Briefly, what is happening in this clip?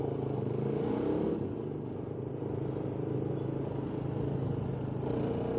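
A motorcycle engine running at low speed in stop-and-go traffic, its revs rising and falling gently as it moves off and slows.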